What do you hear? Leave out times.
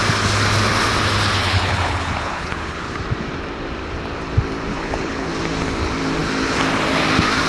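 A running engine.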